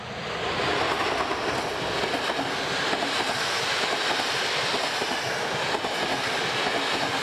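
An FS E656 electric locomotive and its train of historic passenger carriages passing close at speed. The sound of the wheels on the rails swells about half a second in and stays loud as the carriages go by.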